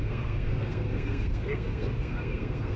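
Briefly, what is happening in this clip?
Idling car engines giving a steady low hum, under faint, indistinct voices.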